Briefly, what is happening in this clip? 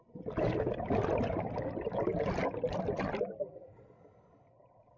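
Scuba diver breathing underwater through a regulator.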